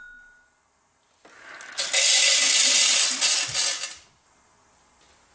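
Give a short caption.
A long run of dominoes toppling in a continuous clatter.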